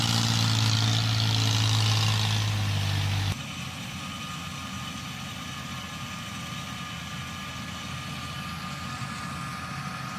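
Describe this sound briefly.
Small rice combine harvester's engine running close by, its pitch rising and falling as it labours through a boggy rice paddy.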